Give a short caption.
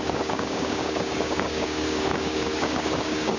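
A boat's motor running at a steady speed while under way, with water rushing along the hull and wind buffeting the microphone.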